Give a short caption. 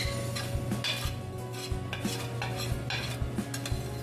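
Metal fork scraping and clinking against a stainless steel pan as thick, dried sauce is scraped out onto cassava flakes.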